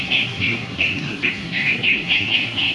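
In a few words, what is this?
bird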